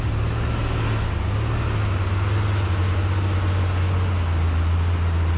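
Twelve-wheel diesel truck's engine running in a low, steady drone under road and wind noise, heard from the cab as the truck takes a hairpin bend slowly; its note drops a little about two seconds in.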